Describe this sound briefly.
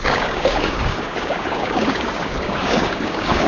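Rushing river water and rain, with wind buffeting the microphone.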